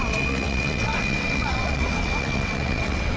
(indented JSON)
{
  "title": "outside staircase, Dom / Hbf Köln - Sunday afternoon ambience",
  "date": "2014-01-05 13:05:00",
  "description": "Sunday afternoon ambience, near Köln main station and Dom cathedral, on a big open staircase\n(PCM D50, Primo EM172)",
  "latitude": "50.94",
  "longitude": "6.96",
  "altitude": "54",
  "timezone": "Europe/Berlin"
}